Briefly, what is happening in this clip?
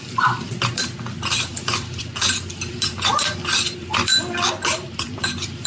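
Metal ladle stirring thick fish curry in a pot, clinking and scraping against the pot in many quick, irregular strokes.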